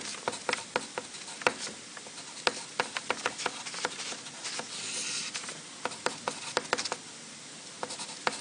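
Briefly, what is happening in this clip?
Pencil writing numbers and symbols on squared paper: faint, irregular taps and short scratches of the pencil strokes.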